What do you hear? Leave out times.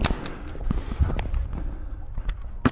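Airsoft guns firing in rapid full-auto bursts.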